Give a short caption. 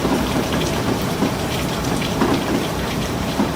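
Steady rain falling, heard from inside a room, with many small irregular drop taps.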